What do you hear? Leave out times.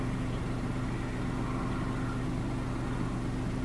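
Idling car engine.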